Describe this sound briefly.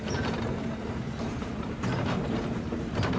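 A small-gauge park train running along its track, heard from aboard: a steady rumble with irregular clicks from the wheels on the rails.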